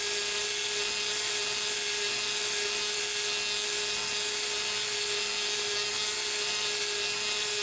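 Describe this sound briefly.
Dremel flex-shaft tool-post grinder running a 60-grit stone inside the bore of an ER32 collet chuck on a lathe, during a rough grinding pass. A steady high whine with many fixed tones over a hiss.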